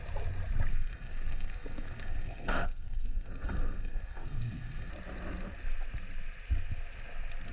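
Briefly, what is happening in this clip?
Underwater sound picked up through a camera housing: a steady wash of water noise with faint scattered crackling. It is broken by a few sharp knocks.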